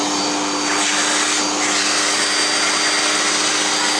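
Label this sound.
vacuum cleaner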